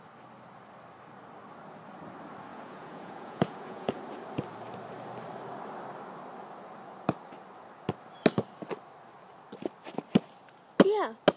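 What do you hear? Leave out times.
A soccer ball being kicked, juggled and trapped on grass.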